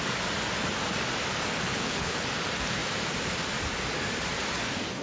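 Water pouring over a concrete dam spillway and rushing down the chute: a steady, dense rush of falling water that breaks off just before the end.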